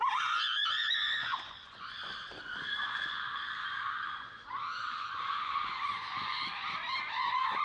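A person screaming: three long, loud, high-pitched screams, each held for a second or more. The pitch wavers through each scream.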